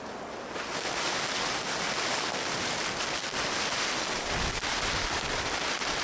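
Rustling and scuffing of tarp fabric and dry heather as a tarp corner is pegged out, with a few sharp clicks and a brief low rumble about four and a half seconds in.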